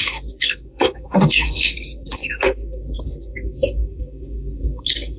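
Close-up eating noises: irregular crackling and squishing as crisp fried chicken is pulled apart by hand in a plastic takeout container.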